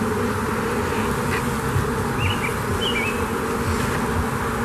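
Many honeybees buzzing around a hive entrance: a steady, dense hum of wingbeats.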